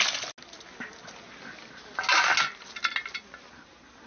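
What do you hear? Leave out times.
Shredded banana flower being washed by hand in an aluminium bowl of water and on a steel plate: water splashing and dripping.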